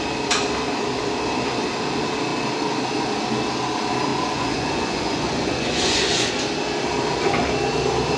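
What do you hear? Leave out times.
Homemade stairlift's electric drive running steadily as the chair travels down the stair rail, a machine hum with a whine.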